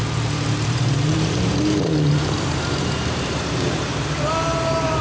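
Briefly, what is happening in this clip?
Cars driving past slowly one after another, engines running with a steady low drone. Two loud, high-pitched, wavering squeals.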